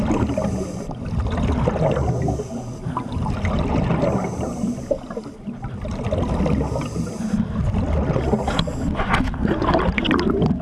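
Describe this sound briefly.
Scuba breathing heard underwater.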